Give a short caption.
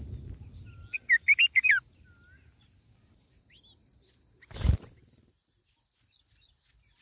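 Red-whiskered bulbuls chirping at the nest: short bursts of quick chirps, scattered through, over a steady high hiss.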